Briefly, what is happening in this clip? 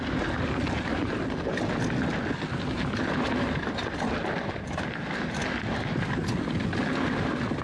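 Mountain bike ridden fast down a rocky dirt singletrack, heard from a camera mounted on the bike: tyres rolling and crunching over dirt and stones, with the bike rattling and knocking over bumps and wind rushing over the microphone.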